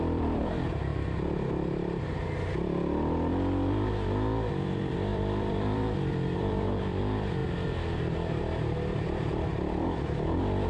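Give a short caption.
FPV quadcopter's motors and propellers whining, the pitch rising and falling over and over with the throttle.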